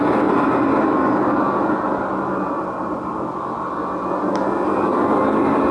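PowerPC G5 iMac's cooling fans running loud, like it's trying to take off: a steady whoosh with a faint whine that eases off around the middle and climbs again toward the end. The fans keep ramping up and down because the machine wrongly thinks it is overheating. The cause could well be the hard drive's thermal sensor, which has been removed.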